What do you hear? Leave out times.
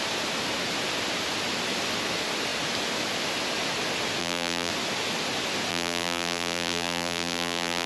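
Steady rushing of a waterfall, even and unbroken.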